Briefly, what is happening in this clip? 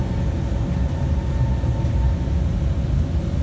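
Cabin running noise of a Kawasaki Heavy Industries C151 metro train car at speed: a steady low rumble with a constant whine from the traction equipment.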